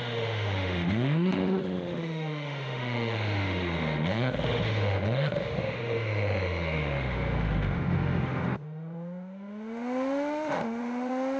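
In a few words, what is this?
car exhaust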